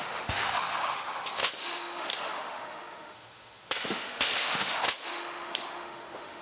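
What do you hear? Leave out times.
Scoped .25-calibre PCP air rifle firing 36-grain slugs.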